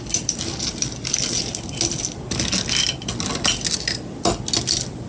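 Small metal earrings and jewelry pieces clicking and clinking against each other and the table as they are handled and set down, with two sharper clinks near the end.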